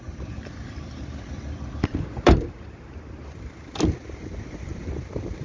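Car door slammed shut about two and a half seconds in, the loudest sound, followed by a second, lighter thump about a second and a half later, over a low steady rumble.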